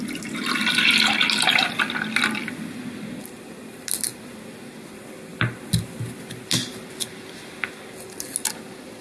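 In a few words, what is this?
mortar and pestle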